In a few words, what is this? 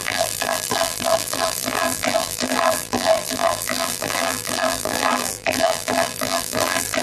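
spatula stirring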